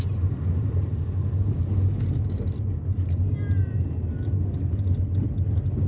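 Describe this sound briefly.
A car driving on a rough dirt road, heard from inside the cabin: a steady low rumble of engine and tyres on the unpaved surface, with scattered small knocks and rattles.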